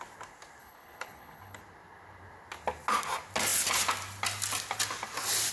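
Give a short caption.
Plastic scooter body panels and small parts being handled.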